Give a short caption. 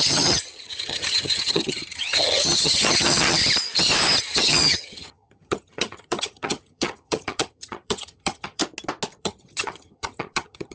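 Power saw cutting wood for a door tenon.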